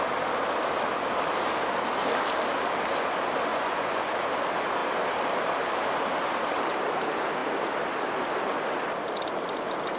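Fast river water rushing steadily. About eight and a half seconds in, a fly reel's click drag starts ratcheting in short bursts as a hooked Atlantic salmon takes line in small pulls.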